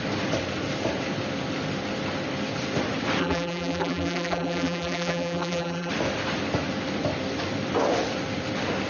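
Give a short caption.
Fish weighing and grading machine running: the conveyor belt's steady mechanical noise with a steady hum, broken by irregular knocks and clacks as the sorting flaps swing across the belt and fish are pushed off into the grading chutes.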